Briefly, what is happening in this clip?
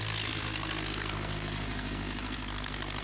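Vintage single-engine biplane's piston engine and propeller droning steadily as it flies low past, with a hollow sweep in the sound that falls and rises as it goes by.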